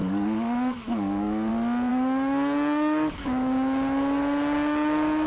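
Kawasaki Z900RS's inline-four engine under hard acceleration from a standing start, revs climbing in each gear. Two quick upshifts come about a second in and again about three and a half seconds in, each dropping the pitch before it climbs again. The sound cuts off abruptly just before the end.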